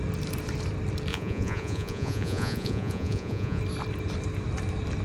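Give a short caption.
Stray cats eating off a plywood board: faint chewing and small clicks over a steady low hum.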